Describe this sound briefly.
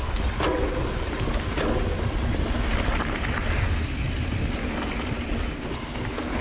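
Mountain bike riding fast over a rough dirt road: wind buffeting the microphone and the tyres crunching over gravel, with the bike rattling and clicking on the bumps.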